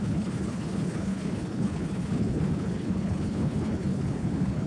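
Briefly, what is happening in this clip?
Ocean surf breaking on rocks.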